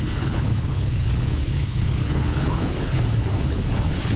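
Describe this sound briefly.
Four-wheel ATV buggy engine running steadily under way.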